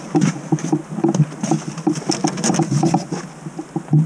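Raindrops pattering irregularly on the camera's housing as a run of light taps, several a second and uneven in strength.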